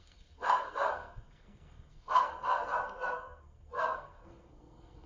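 A dog barking: two barks, then a quick run of four, then a single bark.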